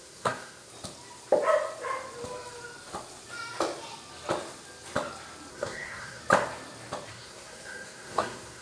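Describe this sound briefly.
Wooden pestle pounding cooked bananas in a stainless steel pot.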